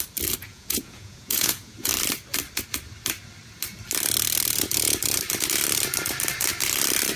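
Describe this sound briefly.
Cicada giving its harsh rattling distress buzz while held by a katydid.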